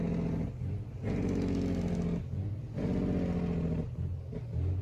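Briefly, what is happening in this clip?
Semi-truck diesel engine heard from inside the cab, pulling in gear, its note breaking off and coming back again several times as the manual gearbox is shifted.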